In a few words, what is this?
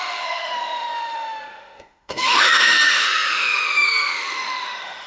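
string ensemble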